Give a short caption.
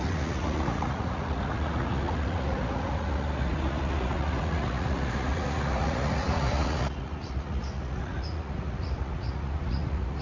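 Road traffic going by, with engines rumbling over a steady road noise.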